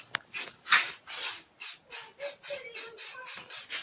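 Aerosol spray-paint can being sprayed onto a bicycle in quick short hissing bursts, about three or four a second.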